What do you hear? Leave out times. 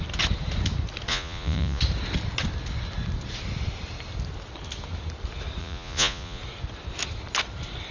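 A heavily modified British MOD survival knife chopping hard pine, an axe's job done with a knife.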